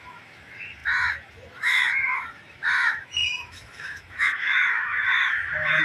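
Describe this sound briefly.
Crows cawing.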